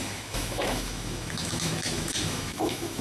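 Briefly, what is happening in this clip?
Plastic Lego bricks and Technic parts clicking and clattering as they are handled and pressed together by hand: a run of irregular, sharp clicks.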